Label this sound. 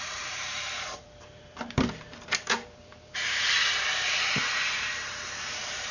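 airbrush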